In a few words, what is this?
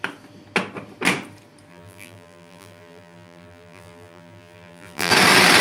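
food chopper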